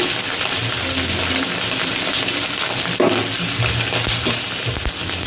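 Pieces of rohu fish frying in hot mustard oil in a kadai: a steady sizzle with scattered crackles and spits. The loudest pop comes about three seconds in.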